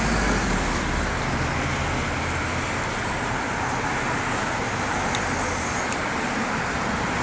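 Steady road traffic noise: a constant rush with a low engine hum underneath.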